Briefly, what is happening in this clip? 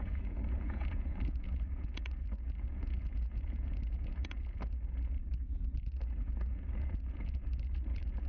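Wind noise buffeting an action camera's microphone as a cyclocross bike rides at speed over rough grass and mud, with scattered clicks and knocks from the bike rattling over the bumps.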